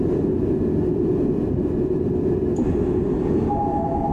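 Interior running noise of a Seoul Metro 4000 series GEC Alsthom GTO electric train, a steady deep rumble of wheels and motors. A steady high two-note tone comes in near the end.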